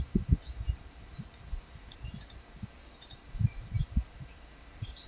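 Scattered computer mouse clicks with soft, irregular low thumps.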